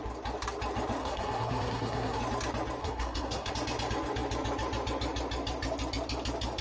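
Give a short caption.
Royal Enfield Bullet single-cylinder engine idling steadily, its exhaust giving an even, rapid thump, from a silencer set up by a mechanic for the Bullet sound.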